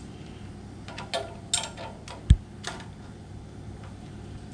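Hand tools clicking and tapping against the roller rocker arms and their adjusting nuts on a small-block Chevy cylinder head while the valve lash is being set: a few scattered sharp clicks, with one dull thump about two and a half seconds in.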